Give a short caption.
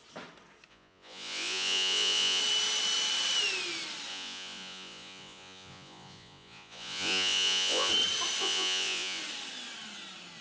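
A cordless handheld wet/dry vacuum cleaner being handled with scattered plastic clicks.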